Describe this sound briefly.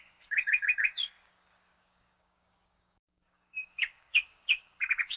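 A small bird chirping: a phrase of sharp high chirps ending in a quick run of four or five notes.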